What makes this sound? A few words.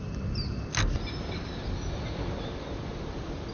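engine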